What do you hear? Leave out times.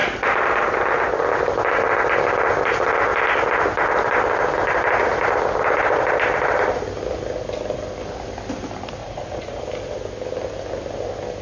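Hexbug Nano vibrating toy bug rattling across a hardwood floor as a rapid, buzzing clatter.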